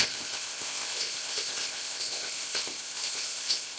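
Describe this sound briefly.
Sliced shallots and green chillies frying in hot sesame oil in a pressure cooker, with a steady sizzle, while a slotted metal spoon stirs them. The spoon scrapes and knocks against the pot repeatedly.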